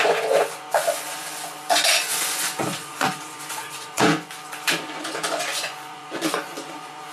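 Scattered knocks and clatter of cleaning gear and fixtures being handled in a small tiled bathroom, with a sharp knock about four seconds in that is the loudest, over a faint steady hum.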